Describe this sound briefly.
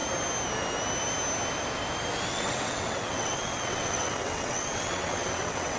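Small electric RC airplane's motor and propeller whining, the pitch rising and falling as the throttle changes, over a steady background hiss.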